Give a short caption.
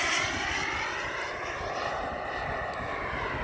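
Turbine engine of a radio-controlled BAE Hawk model jet flying overhead.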